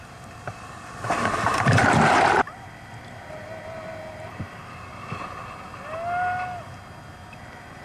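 Ocean water heard from a swimming camera at surf level: a loud rush of water for about a second and a half, cutting off abruptly, then a faint steady wash of the sea with a few faint wavering tones.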